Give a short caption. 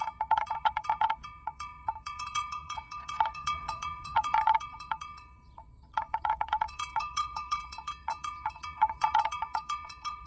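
Bells clinking and ringing at the same few pitches in irregular clusters of strikes, with short pauses between clusters.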